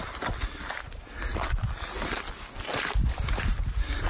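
Footsteps on gravelly, stony ground: about five uneven steps over a low rumble.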